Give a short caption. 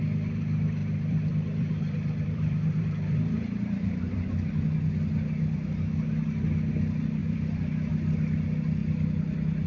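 A river cruise motor ship's diesel engines running with a low, steady drone as it manoeuvres away from the pier.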